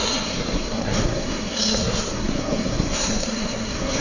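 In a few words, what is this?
cat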